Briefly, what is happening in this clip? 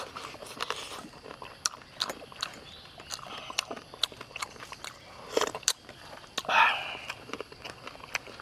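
Close-up eating sounds.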